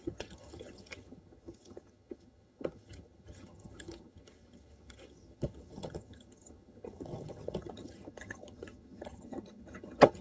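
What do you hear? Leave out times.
A man chewing and biting food close to the microphone, with sharp clicks of a metal fork against a plate.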